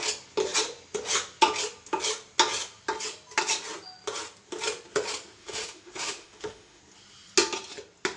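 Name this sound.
spoon scraping pot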